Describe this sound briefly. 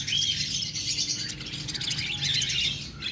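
A flock of budgerigars chirping and chattering without a break, many short high calls overlapping.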